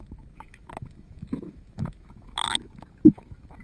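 Underwater knocks from a freediver pulling hand over hand along a dive rope, picked up through the camera's waterproof housing, roughly one every half second. There is a brief high squeak a bit past the middle, and the loudest knock comes near the end.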